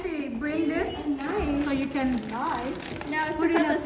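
Several voices talking over one another, a woman's among them, in an indoor group conversation.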